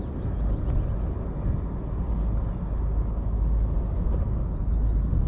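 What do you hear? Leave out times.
Wind buffeting the microphone: a low, uneven rumble that swells and dips.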